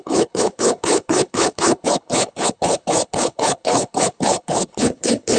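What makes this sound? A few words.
vegetable peeler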